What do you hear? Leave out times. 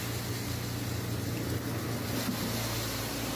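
Plastic-flake dryer running: its blower motor gives a steady hum under the rush of air and shredded plastic flakes pouring out through the cyclone.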